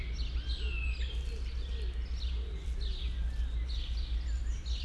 feathers, peacocks, doves, chickens